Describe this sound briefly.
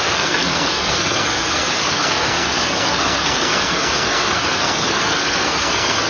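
Waterfall heard from right under its falling water: a steady, full hiss of water pouring and splashing, with no break.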